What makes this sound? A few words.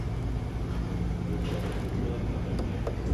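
plastic packet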